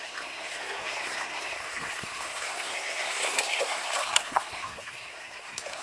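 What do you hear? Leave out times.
Ocean waves washing ashore in a steady hiss that swells and ebbs.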